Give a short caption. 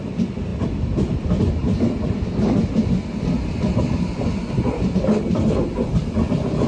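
Nightjet sleeper train rolling slowly into a terminus station, with a steady rumble of wheels on the rails and quick clattering clicks over the points in the first part.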